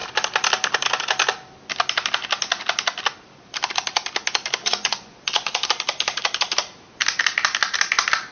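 Stabilized keys of a Logitech G512 mechanical keyboard with GX Brown switches, pressed rapidly in six short bursts of about nine clacks a second with brief pauses between. This is a stabilizer sound test of its Cherry-style stabilizers, which are a little bit loud, the space bar above all.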